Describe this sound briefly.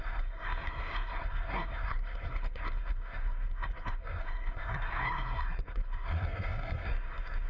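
Onboard sound of a Vaterra Twin Hammers RC rock racer driving: its electric motor and gears whine, rising and falling in pitch with the throttle, over a constant rumble and rattle from the chassis and tyres on pavement and brush.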